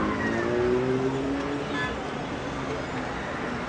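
City street traffic: cars driving past through an intersection over a steady hum of road noise. People's voices are mixed in during the first second or so.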